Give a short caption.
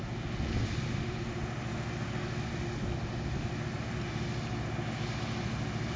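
Claas Mega 360 combine harvester running steadily while cutting wheat, its engine and threshing drone growing gradually louder as it approaches.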